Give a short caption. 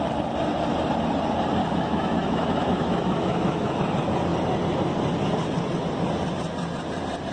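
WDM3D diesel locomotive (ALCO 251 V16 engine) running under power as it approaches at speed and passes close by.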